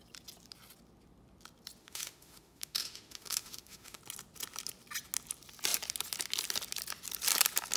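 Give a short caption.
Trading-card pack wrapper being torn open and crinkled as the cards are slid out.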